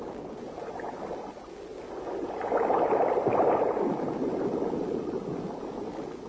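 Underwater bubbling and gurgling, swelling about two and a half seconds in and then fading away near the end.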